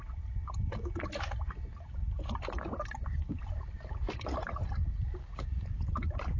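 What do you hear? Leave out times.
Water lapping and gurgling against a small boat's hull, over a steady low wind rumble on the microphone.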